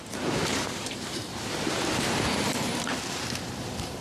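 A metal cook pot being picked up and set onto the pot stands of a small titanium wood-burning stove: rustling handling noise with a few light clicks.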